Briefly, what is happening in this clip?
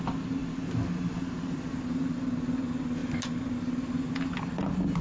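Steady hum of the indoor blower in a Ruud Achiever furnace running.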